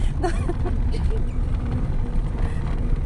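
Steady low rumble of a car's engine and tyres heard from inside the cabin, driving slowly over a rough, muddy, rain-wet dirt lane.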